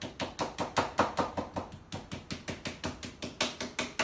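Chef's knife dicing raw bacon on a cutting board: quick, even chopping strokes of the blade hitting the board, about five a second.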